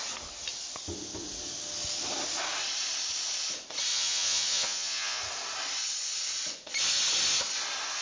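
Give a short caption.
Plasma cutter cutting sheet metal.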